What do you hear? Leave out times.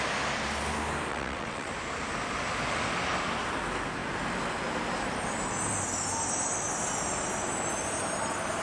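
Road traffic on a city street: cars and other vehicles passing, a steady wash of engine and tyre noise.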